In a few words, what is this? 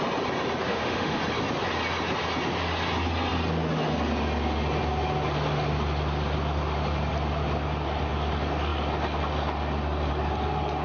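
diesel train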